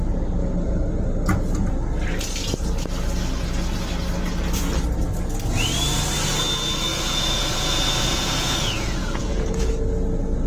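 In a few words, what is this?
sink faucet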